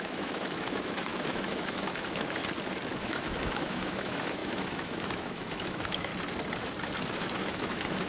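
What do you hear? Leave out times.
Steady thunderstorm rain.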